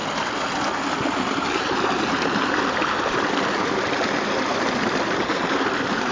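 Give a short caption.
Small forest creek rushing and splashing over rocks in a steady wash of running water.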